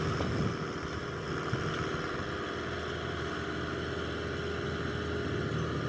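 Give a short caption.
Mahindra Novo 605 tractor's diesel engine running under load as its Bull backhoe loader digs and loads soil.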